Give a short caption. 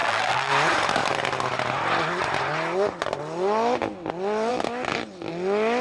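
Nissan 200SX S13 drift car with a turbocharged stroker CA20DET four-cylinder, revving up and down over and over as it drifts, with tyres squealing.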